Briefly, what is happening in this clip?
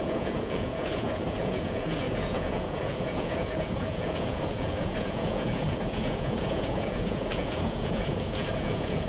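Manx Electric Railway vestibuled saloon car No.6 running along the line, heard inside its wooden saloon: a steady running rumble with wheels clicking over the rail joints and the body rattling.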